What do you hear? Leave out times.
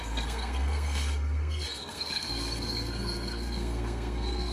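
Heavy diesel earthmoving machine working: its engine note rises and falls under load.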